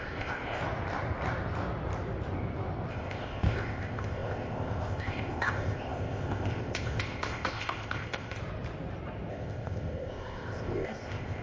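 Table tennis rally: a celluloid-type ball struck by rubber paddles and bouncing on the table. There is a single sharp click about five seconds in, then a quick run of about seven sharp clicks over a second and a half. A steady murmur of voices runs underneath.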